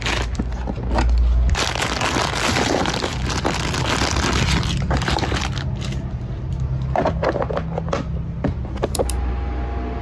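Plastic snack wrappers crinkling as packs are handled and sorted into a plastic bin, followed by several sharp taps and clicks as packs are set down, about seven to nine seconds in.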